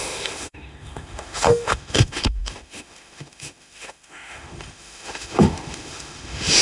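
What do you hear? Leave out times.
A rifle and its detached box magazine being handled, giving an uneven series of about ten short, sharp clicks and knocks.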